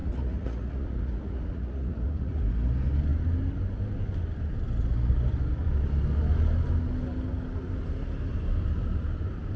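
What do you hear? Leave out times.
City street traffic: a steady rumble of car engines and tyres.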